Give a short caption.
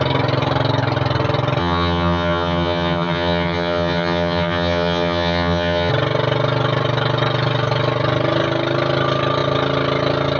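Outrigger fishing boat's engine running steadily under way, a constant low drone with no change in speed.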